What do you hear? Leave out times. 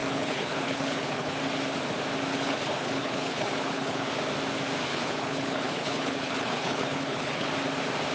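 Towboat's engine running at a steady speed, a constant hum, over the continuous rush of its churning wake.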